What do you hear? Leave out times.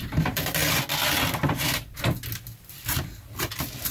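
A wooden crib side being handled and fastened into place with Velcro strips: irregular scraping, rubbing and rasping.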